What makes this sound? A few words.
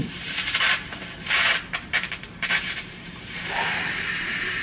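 electric arc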